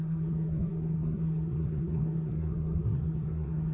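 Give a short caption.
Cabin noise of an Airbus A320-214 taxiing, heard inside the cabin: its CFM56 engines at low taxi power give a steady, even drone with a constant low hum over a rumble.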